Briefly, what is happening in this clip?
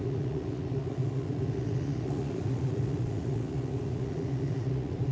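Steady low machinery hum of an indoor pool hall, made of several steady tones at an even level.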